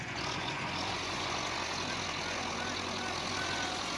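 Diesel farm tractor engine idling steadily.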